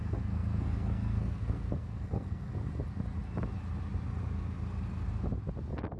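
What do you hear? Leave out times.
Auto rickshaw (tuk tuk) engine running steadily while under way, heard from inside its open cabin with road and wind noise and a few short rattles.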